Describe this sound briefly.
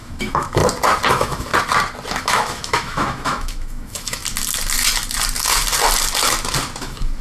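Foil trading-card pack wrappers being torn open and crinkled in repeated bursts.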